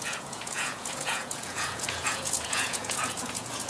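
A dog panting in quick, even breaths, about three a second.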